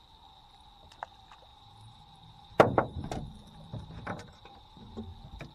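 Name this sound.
fishing boat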